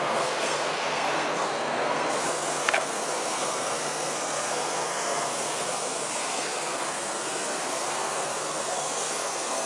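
Steady mechanical din of a running injection moulding machine amid the noise of a busy exhibition hall, with a faint low hum and one sharp click about two and a half seconds in.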